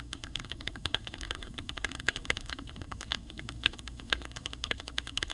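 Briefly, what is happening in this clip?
Steady, continuous typing on a Polygon 65% custom mechanical keyboard with lubed Durock stabilizers, switches lubed with 205g0 and GMK keycaps: a dense run of keystroke clacks with no pauses.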